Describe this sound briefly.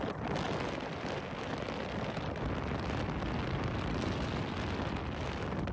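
Honda 30 hp four-stroke outboard motor running steadily under way, with water rushing past the hull.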